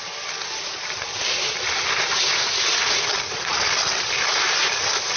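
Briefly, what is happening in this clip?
Snowboards sliding and carving over packed snow: a continuous scraping hiss with frequent short surges of edge scrape, mixed with wind rushing over the microphone while riding.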